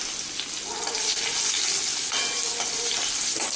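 Green chilli pieces sizzling in hot oil with mustard seeds and cumin in a kadai: a tadka tempering frying, swelling a little about halfway through. A few sharp clicks come near the end as a steel ladle stirs against the pan.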